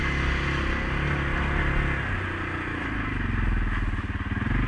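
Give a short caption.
CFMOTO CForce 500S ATV's single-cylinder engine running while riding, its pitch rising and falling with the throttle.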